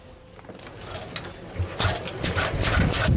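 Lister petrol stationary engine being wound over on its starting handle and catching: a few faint strokes, then it fires about one and a half seconds in and settles into a fast, even beat of firing strokes.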